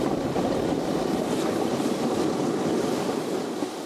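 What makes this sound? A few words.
wind noise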